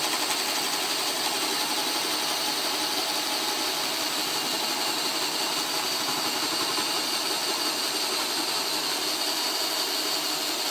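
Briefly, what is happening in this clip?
Bosch brushless hammer drill in low gear (speed one) boring a 1-1/2-inch hole into a thick wooden block, the motor running steadily under load as the bit cuts into the wood.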